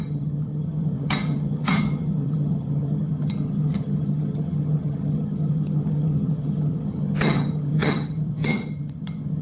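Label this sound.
hammer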